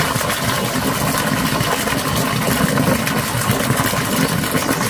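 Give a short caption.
Water pouring steadily from a hose into a large plastic tub, over a steady machine hum.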